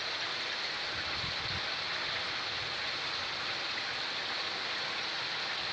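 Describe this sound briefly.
Steady rain falling, an even hiss.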